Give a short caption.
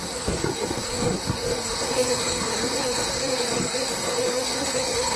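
Jets Munt 200 model jet turbine in an RC F-15 Eagle running steadily at idle, a high whine over a lower hum.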